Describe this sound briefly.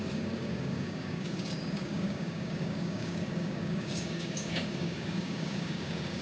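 Inside a Scania Citywide 12 LF CNG city bus on the move: the gas engine and road noise make a steady drone, with the pitch rising and falling a few times and short rattles and clicks from the fittings.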